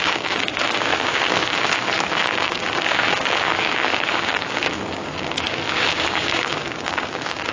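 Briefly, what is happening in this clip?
Bicycle tyres rolling over a gravel path: a steady gritty crunching hiss full of small stone clicks.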